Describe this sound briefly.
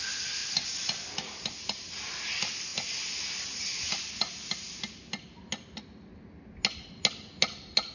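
Hammer tapping a steel drift to seat a bearing in a BEML BD155 bulldozer transmission housing.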